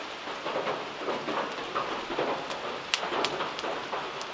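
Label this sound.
wood fire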